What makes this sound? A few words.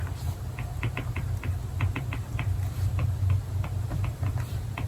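keyboard typing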